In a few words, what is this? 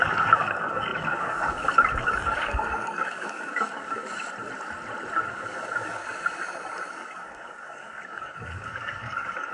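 scuba regulator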